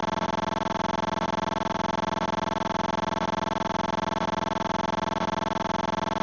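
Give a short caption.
A steady, unchanging drone made of several held tones, at the same level throughout.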